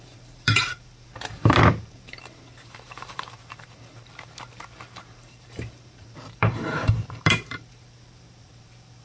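Handling knocks of a white ceramic baking dish and a steel folding kitchen knife being set down on a wooden cutting board and against each other: two sharp knocks about a second apart near the start, then a short cluster of knocks and a clink about six and a half seconds in.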